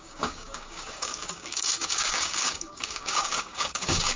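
Foil trading-card pack being torn open, with its wrapper crinkling in gloved hands. There is a sharp click about half a second in and a louder knock near the end.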